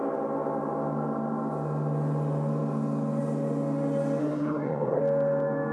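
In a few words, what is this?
gong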